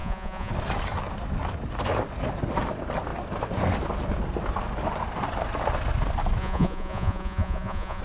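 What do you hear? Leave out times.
Force Gurkha's diesel engine pulling at low speed up a rocky dirt trail, heard close up.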